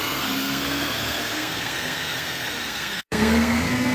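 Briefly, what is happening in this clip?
2016 Audi SQ5's 3.0-litre V6 diesel engine pulling hard on a rolling-road dyno, its pitch climbing steadily through long full-throttle pulls.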